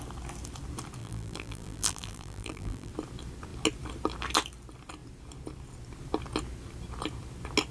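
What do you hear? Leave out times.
Close-miked eating of a chocolate-glazed Oreo donut.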